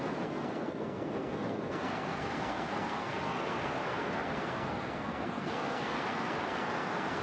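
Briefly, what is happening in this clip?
Surf breaking on a sandy shore.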